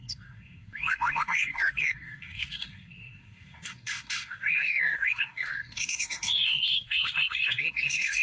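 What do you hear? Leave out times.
White-rumped shama singing continuously: loud, varied phrases of rapid repeated notes, whistles and fast trills, with short pauses between bursts.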